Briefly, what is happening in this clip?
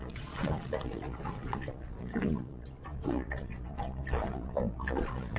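Irregular water splashing and sloshing at the side of a small boat as a hooked trevally is brought up alongside and netted.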